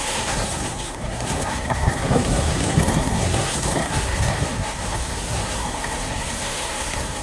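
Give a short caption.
Fat-tyre mountain bike riding over a dry, leaf-covered dirt trail, heard through a camera mounted on the handlebars: a continuous rumble of tyres rolling over leaves and dirt, with scattered knocks and rattles from bumps in the trail.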